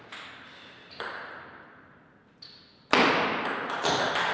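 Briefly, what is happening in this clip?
Table tennis rallies: the celluloid-type plastic ball clicking off rubber-faced paddles and bouncing on the table in quick runs of hits, each click trailing off in a long echo in the hall. Three rallies follow one another.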